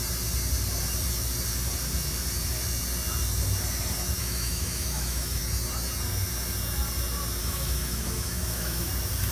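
Steady low electrical hum with a faint hiss: room tone, with one sharp click near the end.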